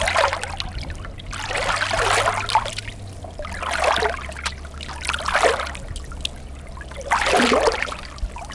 Sound effects > Natural elements and explosions
Light Splashing Waves
Some light splashing of water I recorded at a swimming pool in Italy in the summer of 2024. Recorded on a Zoom H4n Pro Black, slightly edited in Reaper, mostly cutting out some not so usable parts.
Swimming, Waves, Water, pool, Splash